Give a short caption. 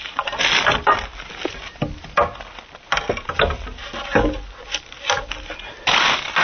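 Wooden roof poles, several of them birch, knocking and clattering against each other as they are shifted and laid side by side, in irregular knocks with rustling between them.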